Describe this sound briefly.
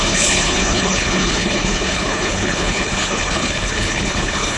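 1250 cantilever twist machine (a cable stranding machine) running: a steady mechanical drone carrying several steady tones.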